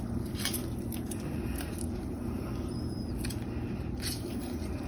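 A lemon half squeezed by hand over chicken in a cast-iron skillet: faint squishing with scattered light ticks of juice dripping, over a low steady hum.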